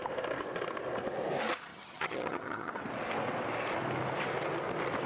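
Skateboard wheels rolling on concrete: a steady loud rolling rumble with scattered clicks. It drops off briefly about one and a half seconds in, then a sharp clack and the rolling starts again.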